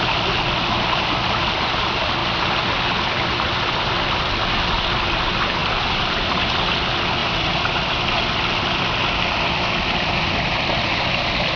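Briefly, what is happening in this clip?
Running water in a garden pond: a steady, unbroken rush of splashing water.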